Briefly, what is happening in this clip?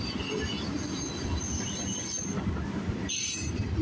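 Freight train cars rolling past: a steady rumble of steel wheels on rail, with brief high-pitched wheel squeals coming and going.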